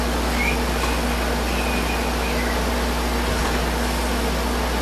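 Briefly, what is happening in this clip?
A steady low machine hum with a constant drone, like a running motor or fan, and a few faint high chirps now and then.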